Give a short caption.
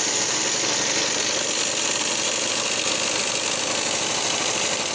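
Vigorelli Robot electric sewing machine.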